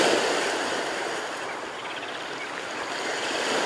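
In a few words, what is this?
ocean waves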